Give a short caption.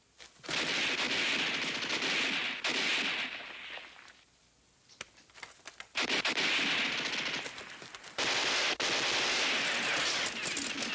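Automatic gunfire: machine-gun and rifle fire in long bursts.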